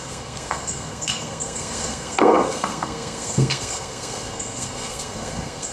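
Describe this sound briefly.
Hand tools and a pine board being handled on a wooden workbench while handle hardware is fitted with a center punch and a hand screwdriver. Irregular light clicks, taps and scrapes.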